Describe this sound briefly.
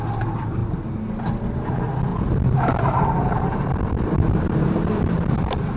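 In-cabin sound of a VW MK7 GTI's APR Stage 1-tuned turbocharged 2.0-litre four-cylinder working hard through an autocross course.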